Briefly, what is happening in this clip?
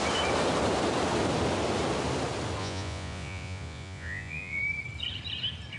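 Outdoor ambience.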